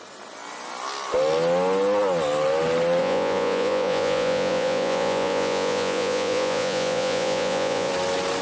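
Honda RS150's single-cylinder engine pulling hard at full throttle. The engine note comes in suddenly about a second in, over wind rush. Its pitch climbs steadily and dips briefly at each of three upshifts.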